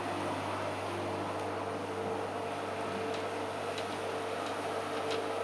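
Lawn mower running steadily as it is pushed across the grass, a constant motor hum with a steady pitch.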